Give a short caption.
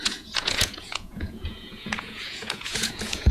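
Paper and Bible pages rustling and crinkling as they are handled close to the microphone.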